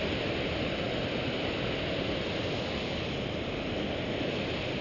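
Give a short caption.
Steady rush of a waterfall and fast creek water, an even roar that does not let up.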